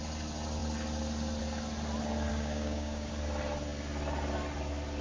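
Steady low mechanical hum of a running motor or engine, even and unchanging.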